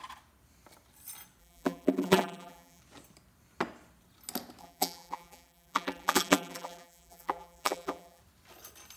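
Small steel brake-pad clips and hand tools clicking and clinking in an irregular series as the clips are pried off a caliper bracket and set down on a wooden workbench.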